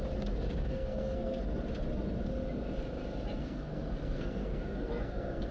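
Lisbon tram 28, a vintage electric tram, running slowly, heard from inside the car: a loud, steady low rumble of wheels and running gear on the rails, with faint steady whining tones above it.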